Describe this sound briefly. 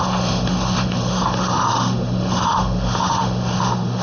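Homemade motor-driven cardboard toy car scuttling over carpet with a dry, scratchy rustling that comes in irregular patches over a steady low hum.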